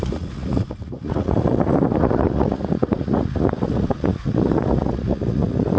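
Wind buffeting the microphone: a loud, irregular rumble that swells about a second in.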